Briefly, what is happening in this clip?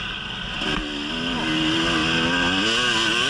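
KTM 300 EXC two-stroke single-cylinder dirt bike engine running under load on a gravel climb, its pitch rising and falling again and again with the throttle.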